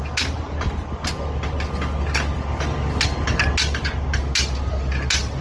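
Sharp hammer strikes on steel column formwork, about one every three-quarters of a second with a sparser stretch early on, over a steady low machine hum.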